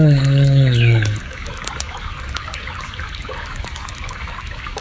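A man's drawn-out voice, falling in pitch, fades out about one and a half seconds in; after it, a faint steady trickle of river water over rocks with scattered small ticks.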